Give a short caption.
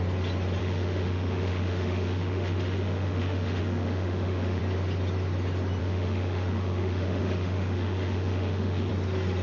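Diesel engine of heavy earthmoving machinery running steadily, a constant low drone with no pauses or sudden changes.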